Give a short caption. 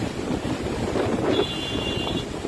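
Steady roar of a muddy flash-flood torrent cascading down a hillside, with wind buffeting the microphone.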